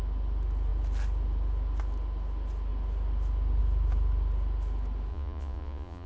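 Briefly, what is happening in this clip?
Deep, continuous low rumble of heavy open-pit mining machinery, swelling and easing.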